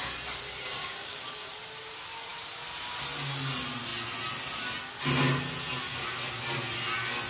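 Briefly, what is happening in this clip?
A small electric power tool working against wood: a steady high motor whine over a rough rubbing that rises and falls as it is worked.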